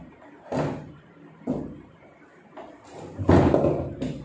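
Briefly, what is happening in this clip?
Metal clunks and knocks as a top-load washing machine's steel gearbox mounting plate and brake assembly are handled and seated onto the tub.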